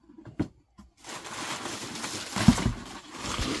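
After a second of near quiet with a couple of light clicks, rustling and handling noise on a phone's microphone as the phone is dropped, with a loud thump about two-thirds of the way through.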